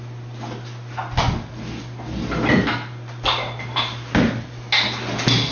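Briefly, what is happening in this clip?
Cast-iron dumbbells and weight plates clanking and knocking as they are lifted, shifted and set down on a wooden floor.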